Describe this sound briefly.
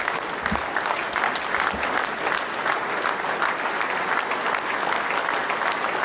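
Large crowd applauding, dense and sustained clapping with no letup.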